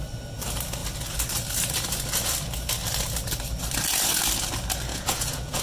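Clear plastic packaging crinkling as it is handled, in irregular rustles that start about half a second in and are loudest around four seconds in.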